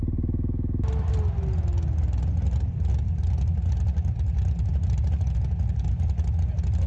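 Dirt bike engine running steadily. About half a second in, the sound turns rougher and one pitch falls slowly over the next two seconds.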